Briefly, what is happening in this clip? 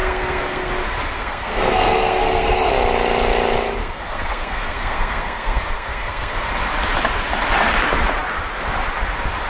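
Exhaust of a 2007 Jaguar XKR's supercharged 4.2-litre V8 at highway speed, picked up between the tailpipes.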